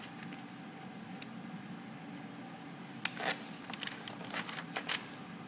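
Scattered small clicks and rustles of gloved hands and metal forceps handling a preserved cat specimen, over a steady room hum; the sharpest click comes a little past halfway.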